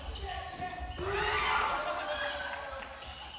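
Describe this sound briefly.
A soft volleyball rally in a gymnasium: the ball is hit back and forth with repeated short slaps and thuds that echo in the hall. Players call out and talk throughout.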